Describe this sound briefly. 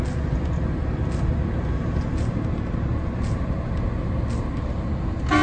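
Steady engine and road drone inside the cab of a BharatBenz truck under way.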